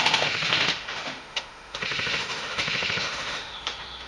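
Airsoft electric gun firing fully automatic bursts in rapid succession: a long burst at the start, then two shorter bursts from about two seconds in.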